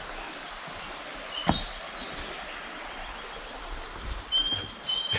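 Outdoor ambience: a steady hiss of background noise with a bird calling in short whistled notes, three times at one pitch near the end, and a single knock about one and a half seconds in.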